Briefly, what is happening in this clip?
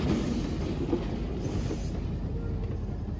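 A diesel train rumbling close by.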